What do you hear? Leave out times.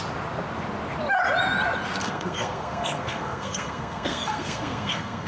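A dog whining and yipping in short high-pitched calls.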